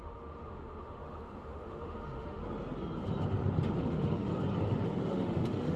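Miniature live-steam Pacific-type (4-6-2) locomotive hauling its ride-on passenger cars along the rails, running noise and steam growing louder over the first three or four seconds as it comes close and passes.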